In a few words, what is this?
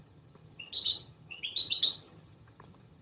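goldfinch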